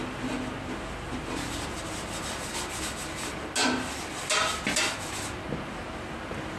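Rubbing and scrubbing at a sheet-metal oil pan while it is cleaned, with three sharp knocks as a tool is handled about three and a half to four and a half seconds in.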